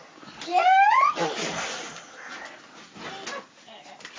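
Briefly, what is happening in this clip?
A child's voice making play-fight noises.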